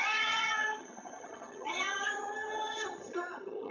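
Domestic cat meowing twice: two long, drawn-out meows, each rising in pitch at its start and then holding, the second starting about two seconds in.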